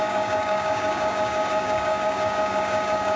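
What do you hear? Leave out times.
Canon G-series ink-tank printer's pump mechanism running steadily during its ink-charging cycle, drawing ink through the tubes to the printhead. It makes an even whine with a fast, regular pulse.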